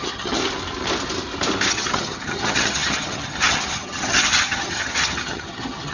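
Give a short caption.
Wire shopping cart rolling over a hard store floor, rattling.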